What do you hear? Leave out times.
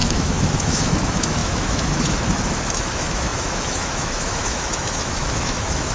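Steady rain pattering, with water spilling from overflowing gutters.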